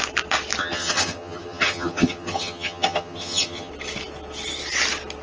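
Plastic card sleeve and holder being handled: a trading card rustled and slid in clear plastic, giving a run of short crinkles and clicks with a longer swish about four and a half seconds in.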